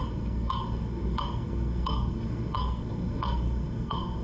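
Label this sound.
percussion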